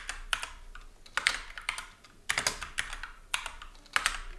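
Typing on a computer keyboard: irregular clusters of keystroke clicks with short pauses between them.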